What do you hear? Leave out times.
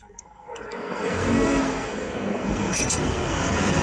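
A motor vehicle's engine going by.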